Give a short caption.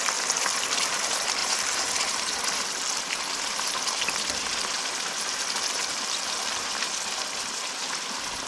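Food frying in a pan: a steady sizzling hiss, with a few soft knocks now and then.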